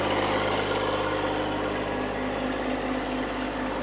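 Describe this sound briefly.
John Deere compact tractor's diesel engine running steadily.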